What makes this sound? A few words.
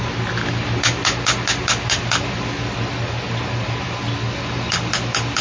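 plastic tapping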